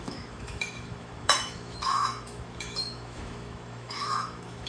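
Metal spoons and forks clinking and scraping on ceramic plates during a meal: scattered light clinks, with one sharp ringing clink about one and a half seconds in.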